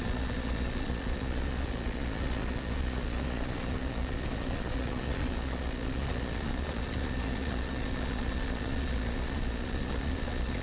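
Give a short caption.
Twin electric motors and propellers of a MyTwinDream FPV plane running at a steady cruise: an even drone with a thin high whine over it, heard from on board with heavy wind rush on the microphone.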